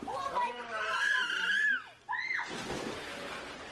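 Children shouting and shrieking in high voices, then, about two seconds in, a burst of rushing noise lasting over a second.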